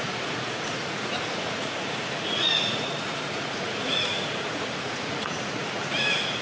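Infant long-tailed macaque giving three short, high-pitched cries spread over the second half, the first the loudest, over a steady background hiss. A single sharp click comes near the end.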